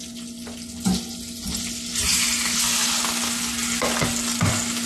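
Shredded boiled pork sizzling as it is tipped into a hot, oiled nonstick frying pan, the sizzle setting in about two seconds in. Near the end a wooden spoon knocks against the pan three times as the meat is stirred.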